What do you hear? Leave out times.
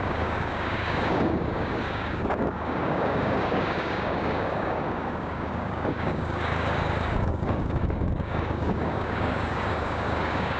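Motorcycle engine running while riding, with wind rushing over the microphone.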